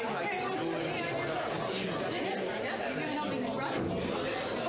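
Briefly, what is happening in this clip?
Many people talking at once in a large room: a steady, indistinct hubbub of overlapping voices.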